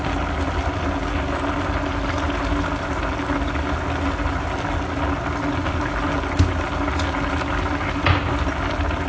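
Soup of fish and greens boiling hard in a stainless steel pot, bubbling steadily. A short knock comes a little before the end, and a sharper click, the loudest sound, just after it.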